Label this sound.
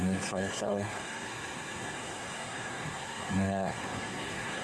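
voice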